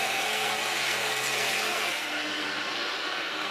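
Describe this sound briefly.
Jigsaw cutting continuously through a pressed ski blank (top sheet, core and base), sawing out the ski's outline.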